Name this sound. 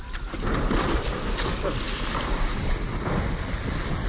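wind noise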